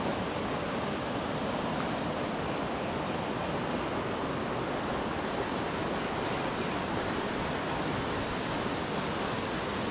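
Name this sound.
creek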